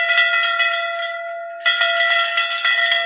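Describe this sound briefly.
Several brass bells, handbells and a hanging bell, rung together without a break.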